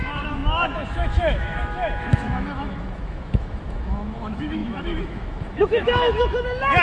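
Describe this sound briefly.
Footballers shouting and calling to one another across an outdoor pitch, in several bursts of unclear words.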